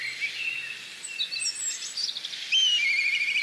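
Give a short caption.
Black kite calling: shrill, whinnying calls made of high whistled notes and rapid trills, repeated again and again.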